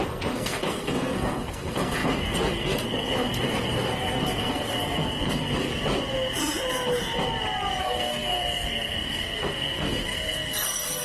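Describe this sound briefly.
Onboard running sound of a JR East E721-500 electric multiple unit with Mitsubishi IGBT-VVVF control, slowing on the approach to its terminus.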